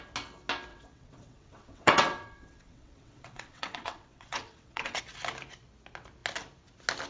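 Oil pastel sticks clicking and clattering together as they are gathered up and put away in their plastic case, with a sharper ringing clink about two seconds in.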